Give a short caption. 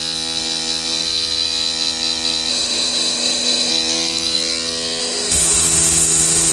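Cartridge tattoo machine running steadily while shading skin, an even motor buzz.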